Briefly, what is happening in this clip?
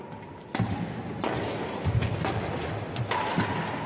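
Badminton rackets striking a shuttlecock in a rally.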